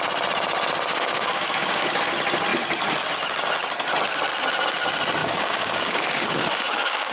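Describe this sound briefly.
Airsoft M60 support guns firing long, continuous full-auto bursts, a fast mechanical rattle with hardly a break.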